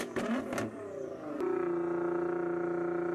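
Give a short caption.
Nissan GT-R R35's twin-turbo V6 revved hard while parked.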